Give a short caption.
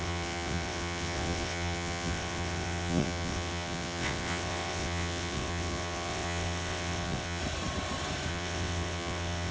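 Heavy diesel paving equipment, a Cat AP600F asphalt paver with a dump truck feeding it, running steadily with a deep rumble.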